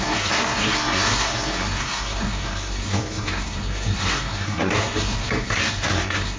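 Water sloshing and running off in a plastic tub as a large turtle is hauled up out of it, with a steady low hum underneath. A few sharp splashes or knocks come between about four and a half and six seconds in.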